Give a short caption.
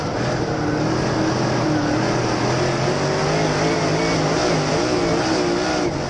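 Steel-block dirt late model's V8 engine at racing speed, heard from a camera mounted on the car, its pitch climbing and dropping several times as the throttle is worked, over steady wind and tyre noise.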